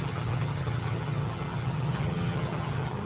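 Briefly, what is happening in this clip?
Toyota off-road vehicle's engine running steadily at low revs while crawling over rocks.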